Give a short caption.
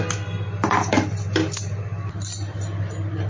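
Steel kitchenware clinking and knocking now and then as a stainless mixer-grinder jar, its lid and bowls are handled, over a steady low hum.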